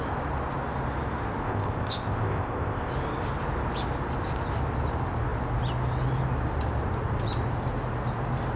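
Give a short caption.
Small songbirds chirping in short, high, scattered calls over a steady background rush with a low hum, and a few sharp ticks.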